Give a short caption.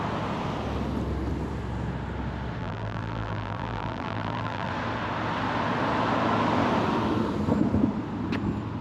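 Road traffic: a vehicle passes.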